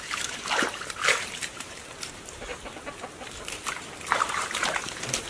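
Bare hands scooping and slapping through wet mud and shallow water, making an irregular run of sharp splashes and squelches.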